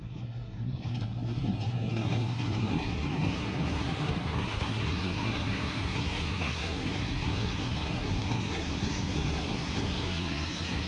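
Diesel-hauled passenger train crossing a steel girder bridge: the locomotive's engine and the wheels on the bridge rumbling, growing louder about one and a half seconds in and then holding steady.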